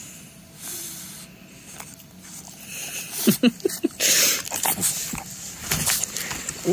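A French bulldog gives a quick run of short, rising grunts about halfway through as a hand pats his head. Rustling of the blanket and a few soft knocks from handling follow.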